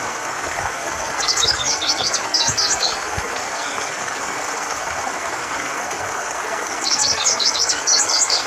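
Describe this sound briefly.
Indigo bunting singing.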